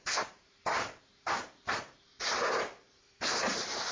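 Compressed-air blow gun on a shop air hose, fired in about six short hissing blasts and then one longer blast that starts a little over three seconds in.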